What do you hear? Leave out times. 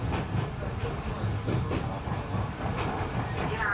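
Suburban electric train running along the track, heard from inside, with a steady rumble and the wheels knocking over rail joints.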